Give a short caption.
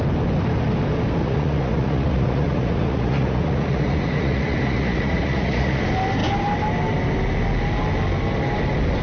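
Running noise heard inside a Utsunomiya Light Rail HU300 tram as it passes through a stop without halting.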